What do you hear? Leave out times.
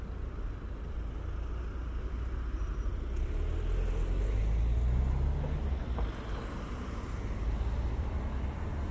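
A car passing on the nearby road.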